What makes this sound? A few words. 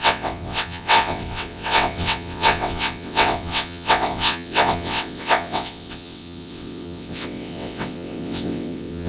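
ratchet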